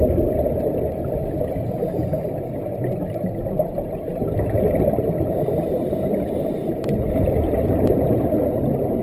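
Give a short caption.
Muffled underwater wash and rumble with the bubbling of scuba divers' exhaled air rising from their regulators, surging and easing.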